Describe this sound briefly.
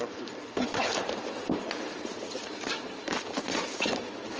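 Boxing gloves smacking in an exchange of punches.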